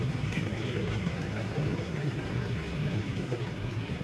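A truck's engine idling steadily, low and even.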